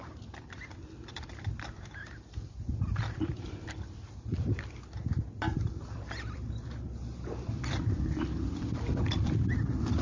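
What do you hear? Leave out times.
Rustling and handling noise while a fish shot with a fishing slingshot is hauled in on the reel's line, with a low rumble and scattered knocks.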